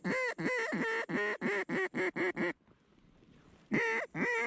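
Mallard hen duck call blown by a hunter to work ducks in the air: a run of about a dozen loud quacks that quicken, then two more after a short pause.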